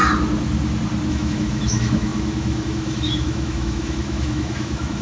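A steady low mechanical hum, made of several fixed tones, with a few faint, short high chirps.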